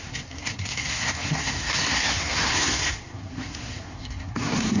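Plastic stretch wrap crinkling and rustling as it is pulled back from boxes on a pallet. It is loudest for about the first three seconds, then gives way to quieter handling of the boxes with a few light knocks.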